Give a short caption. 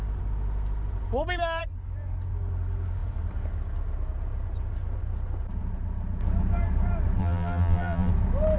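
Air-cooled Volkswagen Beetle flat-four engine running steadily at low speed, heard from inside the car.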